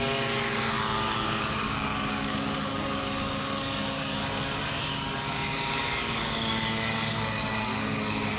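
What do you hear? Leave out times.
Radio-controlled model airplane engine and propeller running steadily at high revs.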